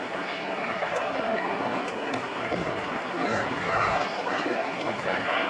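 A crowd of spectators lining a street, many voices talking and calling out over one another.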